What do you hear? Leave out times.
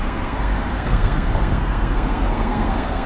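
Road traffic crossing the bridge overhead, heard from beneath it.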